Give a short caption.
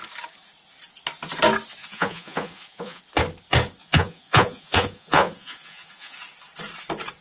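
Repeated sharp chopping blows of a hatchet and hammer into a small wooden tobacco stick, cutting and notching it.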